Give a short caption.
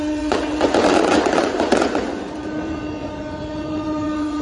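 Tugboat horns sounding long, steady blasts.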